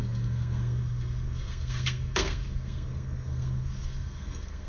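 A steady low mechanical hum, like a motor running, that stops about four seconds in. A couple of light clicks of a knife against a plastic cutting board come about two seconds in.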